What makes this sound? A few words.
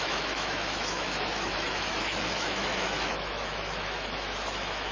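hiss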